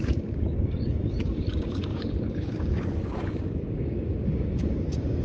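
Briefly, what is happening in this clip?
A steady low rumble around a small open boat, with a few short clicks and light splashes as the wet rope of a cast net is hauled in hand over hand.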